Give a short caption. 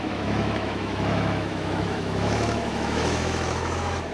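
Site dumper's diesel engine running as it is driven, steady for long stretches with its pitch shifting as the throttle changes.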